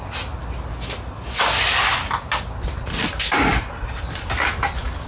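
Wet concrete mix being tipped out of a plastic bucket into a plastic 45-pound barbell-plate mold: several separate scrapes and soft thuds as lumps of concrete slide out and land, the loudest about one and a half seconds in.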